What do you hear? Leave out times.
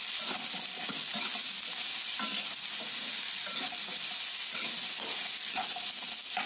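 Sliced chayote and carrot sizzling in hot oil in a wok, stir-fried with a metal slotted turner.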